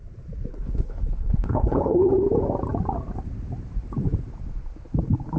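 Underwater sound picked up by a GoPro in its waterproof housing: a muffled low rumble of moving water, with a louder churning stretch about two seconds in and two brief ones later.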